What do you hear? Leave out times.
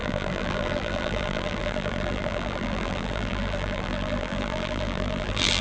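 Heavy dump truck's diesel engine running steadily with a low rumble.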